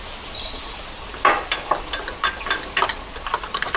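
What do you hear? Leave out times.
Metal spoon stirring briskly in a ceramic cup, clinking and scraping against the sides as flour is mixed into milk for a sauce base. It comes in three bouts of rapid scraping.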